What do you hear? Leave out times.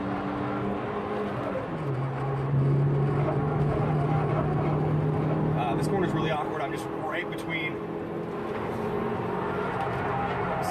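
Turbocharged 2002 Hyundai Tiburon's 2.0 L four-cylinder engine pulling hard on track, heard from inside the cabin.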